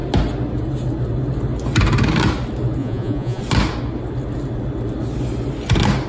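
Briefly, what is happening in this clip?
Plastic potato masher pressing boiled yautía (taro root) in a plastic bowl.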